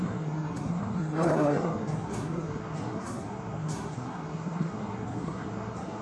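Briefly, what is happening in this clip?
Marker pen writing on a whiteboard in short, faint scratchy strokes, over a steady low engine-like hum.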